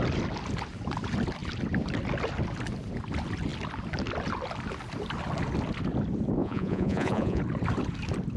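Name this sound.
canoe paddle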